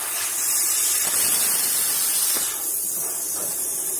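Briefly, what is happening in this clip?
Plasma cutter cutting sheet metal: a loud, steady hiss of arc and air that drops back several times between cuts.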